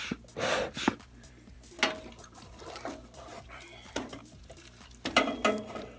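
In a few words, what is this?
bee smoker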